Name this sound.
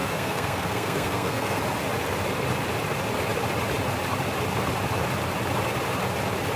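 stream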